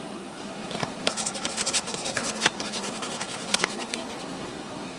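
Pen scratching across paper as a signature is written: a quick, uneven run of short faint strokes lasting about three seconds.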